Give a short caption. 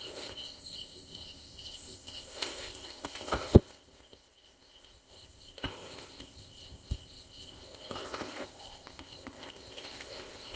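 Insects chirping in a steady pulsing rhythm, with a few short sharp knocks.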